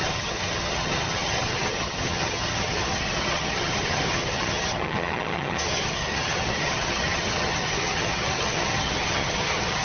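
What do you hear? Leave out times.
Paint spray gun hissing steadily as it sprays a texture coat, over a steady low hum.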